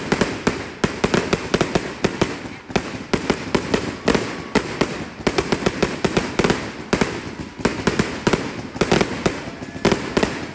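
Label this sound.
fireworks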